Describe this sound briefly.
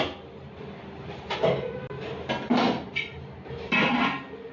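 Stainless-steel kitchen vessels and a container lid clattering: a quick run of four clinks.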